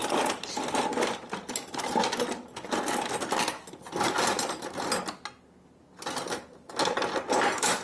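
Rummaging through a kitchen drawer: metal kitchenware clattering and rattling in irregular bursts, with a short lull a little past halfway.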